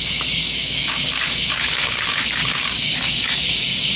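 A steady, high-pitched insect chorus, pulsing more strongly for a couple of seconds in the middle.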